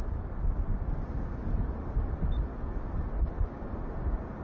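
Low rumble of the Boeing E-3A Sentry's four Pratt & Whitney TF33 turbofan engines on its takeoff run, with wind buffeting the microphone in uneven gusts.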